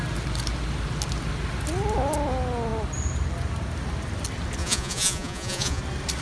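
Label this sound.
kitten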